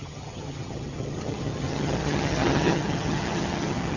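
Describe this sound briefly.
Sea waves breaking in the surf: a continuous rush of water that swells and eases.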